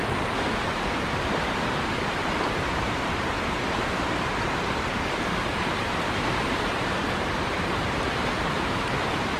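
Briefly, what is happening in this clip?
Fast mountain stream rushing steadily over rocks in whitewater riffles.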